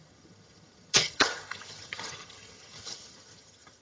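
A bow shot at a white-tailed buck: a sharp snap of the released bowstring about a second in, a second sharp smack a quarter second later as the arrow hits, then irregular crashing and rustling through snowy brush for a couple of seconds as the deer bolts.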